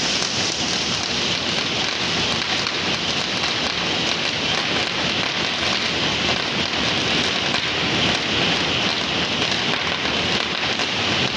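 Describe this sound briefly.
A long Diwali firecracker string (ladi) burning on pavement, a dense unbroken crackle of small pops that sounds like heavy rain.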